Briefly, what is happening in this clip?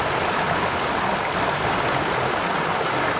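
Shallow rocky stream spilling over a low cascade of stones into a pool: a steady, even splashing of running water.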